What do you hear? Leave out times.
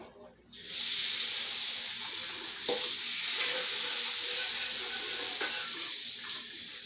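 A hot frying pan hissing and sizzling under tap water as it is rinsed to cool it down.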